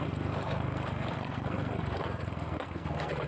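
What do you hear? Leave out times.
Small motorcycle engine running steadily under way.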